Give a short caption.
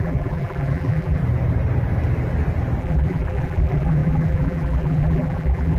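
Steady low rumble of city traffic, even in level with no single vehicle standing out.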